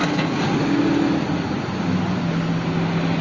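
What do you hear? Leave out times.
Rear-loading garbage truck running its hydraulic packer with the engine held at a steady pitch.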